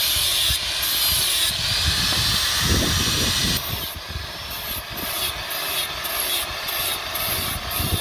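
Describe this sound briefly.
Handheld electric angle grinder with an abrasive disc grinding a steel knife blade. The motor whine wavers in pitch as the disc is pressed onto the steel.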